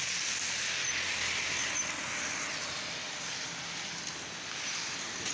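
Cars passing on a wet, slushy road: a steady hiss of tyres on wet asphalt that swells and fades as vehicles go by.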